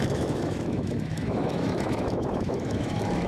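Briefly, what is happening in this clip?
Holden VK Commodore's V8 held at high revs through a burnout, its spinning rear tyres squealing on the bitumen.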